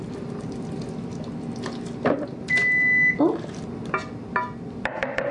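Soft boiled cauliflower mixture sloshing and sliding out of a stainless steel pan into a plastic blender jar as it is scraped out with a wooden spoon. A short steady high beep sounds about two and a half seconds in, and a few sharp clicks come near the end.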